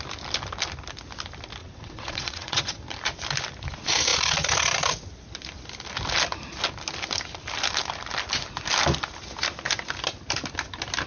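Washi tape being pulled and handled over notebook paper: a loud peeling, tearing sound about four seconds in that lasts about a second, among soft paper rustles and small clicks.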